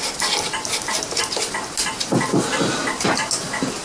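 Screwdriver turning a small screw into the metal body of a mechanical calculator, securing the carriage retaining bar: faint irregular ticks and scrapes, with a few sharper metal clicks in the second half.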